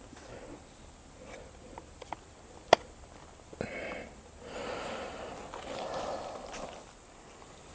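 A trail camera being handled on its post, faint: a few small clicks and one sharp click about two and a half seconds in, then soft rustling noise for a few seconds.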